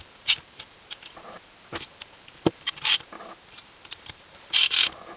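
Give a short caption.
Small metal clicks and scrapes of nuts and washers being fitted by hand onto the cylinder-head studs of an engine.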